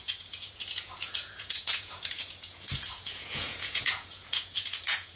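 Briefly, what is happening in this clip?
A half-diamond lock pick and tension wrench working the five-pin cylinder of a Burg Wachter Sapphire 121 CS 50 laminated padlock: faint, irregular metallic clicks and scrapes as the pick moves over the pins.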